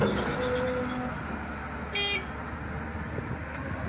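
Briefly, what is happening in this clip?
Caterpillar 950F wheel loader's diesel engine running under load, its revs rising and falling as it works.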